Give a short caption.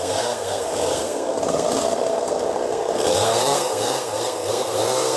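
Two-stroke chainsaw cutting tree limbs, its engine revving up and dropping back over and over.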